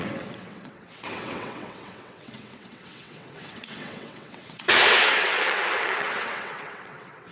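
Short knocks and rustling as wires and plastic socket modules are pushed into a floor socket box. About four and a half seconds in there is a loud sudden crash that fades away over about two seconds.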